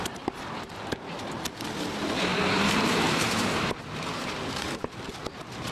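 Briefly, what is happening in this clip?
A meat cleaver chopping roast chicken on a wooden chopping block: sharp single chops at irregular intervals over a steady background din.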